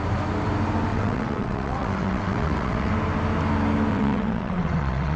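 Heavy road construction machine's diesel engine running under changing load: a steady low rumble whose engine note shifts up and down, dropping lower near the end.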